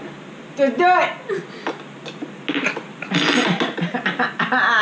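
Family voices around a table: short bursts of laughter and exclamations, with a brief loud outburst about two-thirds of the way in.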